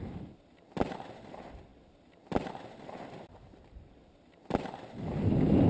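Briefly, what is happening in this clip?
Four sharp clicks over a quiet background.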